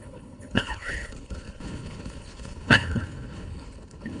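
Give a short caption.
Action-film soundtrack.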